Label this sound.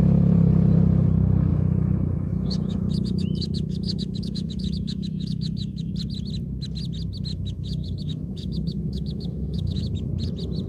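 nestling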